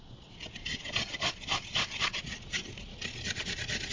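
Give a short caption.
Carrots being grated on a metal cone grater.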